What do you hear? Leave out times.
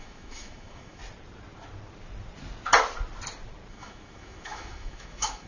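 A few scattered sharp clicks and knocks in a small room, about five of them.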